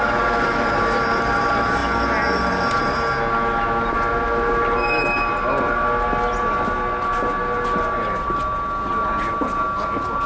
Burjasot, Valencia, España - metro en superficie en Burjassot
Metro en superficie
Valencia, Spain